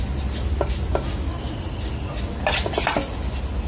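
Metal spoon clinking against a stainless-steel bowl while a bitter gourd is coated in thick batter: a few light clicks, the two loudest near the end.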